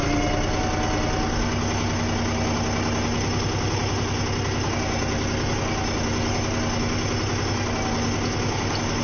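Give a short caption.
SAME Explorer 50 tractor's diesel engine running steadily under light load as the tractor moves slowly in gear, heard from the cab; the engine is still cold.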